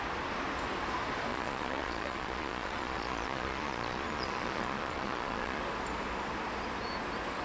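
Steady outdoor background noise, an even hiss and rumble with a few faint high chirps scattered through it.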